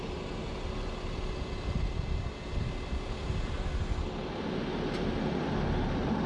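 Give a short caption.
City street traffic: engines and tyres of passing cars and buses.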